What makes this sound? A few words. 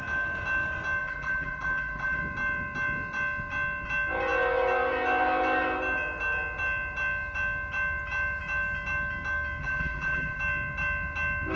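train horn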